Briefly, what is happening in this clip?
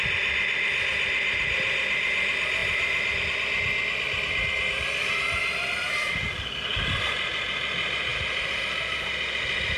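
Radio-controlled Komatsu HD405 dump truck model driving.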